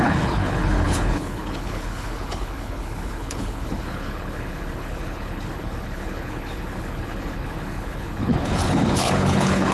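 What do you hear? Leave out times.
A 2023 BMW X5 diesel engine starting cold and idling.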